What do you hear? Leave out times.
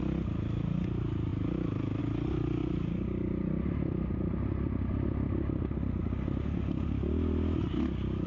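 Off-road motorcycle engine running hard under load, its pitch rising and falling over and over with throttle and gear changes.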